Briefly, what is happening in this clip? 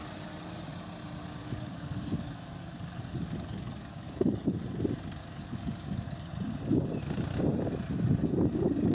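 Diesel engines of a Mahindra tractor and a JCB 3DX backhoe loader running.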